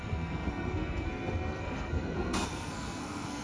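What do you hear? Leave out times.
A narrow-gauge train rolling along the track, heard from aboard the passenger cars as a steady rumble.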